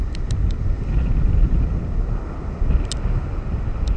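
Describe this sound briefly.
Storm wind buffeting the microphone with a steady low rumble over breaking surf.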